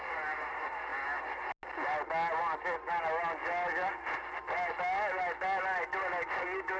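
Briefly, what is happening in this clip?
A distant station's voice coming in over a Galaxy radio, narrow and thin, buried in static so the words are hard to make out.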